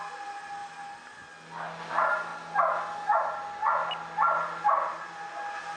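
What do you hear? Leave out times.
A dog barks repeatedly in runs of several barks, the loudest sound, over the steady whine of a Blade 180 CFX RC helicopter's electric motor and rotor blades. The whine sweeps up and down in pitch a couple of times.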